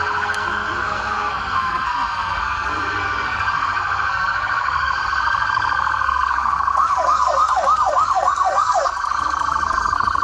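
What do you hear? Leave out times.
Several police sirens sounding at once as police vehicles pass.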